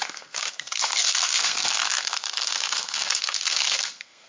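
Clear plastic packaging bag crinkling as hands open it and slide out a small plastic case: a dense run of crackles that stops about four seconds in.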